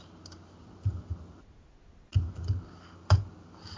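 A handful of irregular clicks from a computer mouse and keyboard, several with a dull low thud beneath, the loudest a little past three seconds in.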